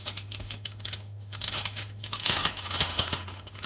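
Plastic packaging of shredded sharp cheddar cheese crinkling as it is handled, a quick run of small crackles that is busiest about halfway through.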